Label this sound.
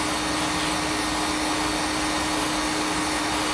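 hot air station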